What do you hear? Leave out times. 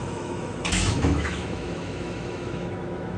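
Flush of an M7 commuter railcar toilet: rinse water hissing into the steel bowl.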